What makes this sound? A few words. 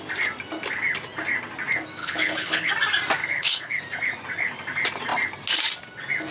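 bird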